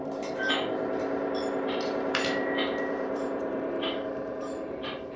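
A sustained, gong-like ringing drone of several held tones with a shimmering beat, swelling about half a second in and easing off near the end, with scattered light clicks and taps over it.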